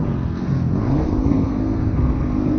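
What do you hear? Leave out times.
Motocross dirt bike engine at race speed, revving up and falling back again and again as it accelerates, shifts and backs off for the turns.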